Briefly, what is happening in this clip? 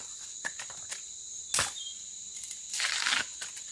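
A steady, high-pitched chorus of crickets and other insects.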